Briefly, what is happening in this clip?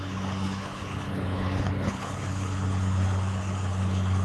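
Diesel engine of a long-reach dredging excavator running under working load as the arm digs and swings, its note rising and easing.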